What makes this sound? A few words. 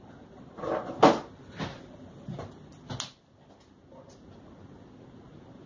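object handling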